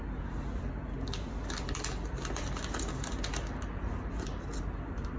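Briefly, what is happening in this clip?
A small clear plastic bag crackling and clicking in the hands as a SATA drive connector is taken out of it.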